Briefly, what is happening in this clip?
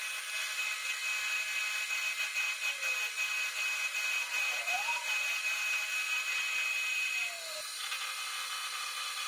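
Metal lathe running, its cutting tool turning down a metal workpiece spinning in the chuck: a steady high whine and cutting hiss, with a few short squeaks that slide up or down in pitch.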